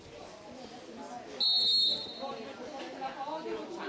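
A referee's whistle: one short, shrill blast of about half a second, a little before the middle. Faint voices call out in the background.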